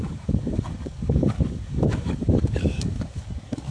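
Horse's hoofbeats on sand arena footing at the canter: a run of dull, irregular thuds as it comes up to a vertical jump and takes off over it near the end.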